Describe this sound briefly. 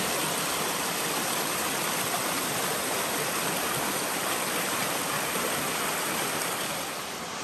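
Shallow rocky creek rushing and splashing over stones and small cascades.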